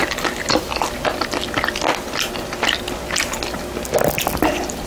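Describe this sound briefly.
A person eating close to the microphone.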